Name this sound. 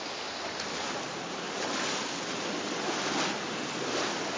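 ocean waves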